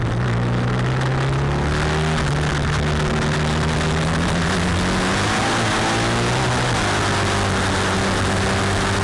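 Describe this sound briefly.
Classic racing sidecar outfit's engine running hard and very loud.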